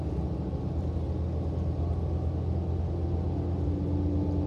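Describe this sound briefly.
City transit bus running along a road, heard from inside the cabin: a steady engine and drivetrain hum with whining tones that glide up and down with speed, over road noise.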